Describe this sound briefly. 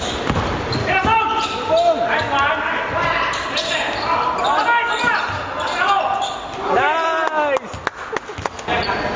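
A basketball bouncing and being dribbled on an indoor court, with players shouting and calling to each other throughout, echoing in a large hall.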